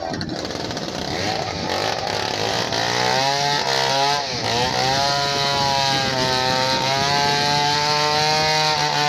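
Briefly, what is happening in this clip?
A small engine running at high, steady revs, its pitch sagging and picking up again a few times, over a steady rushing noise.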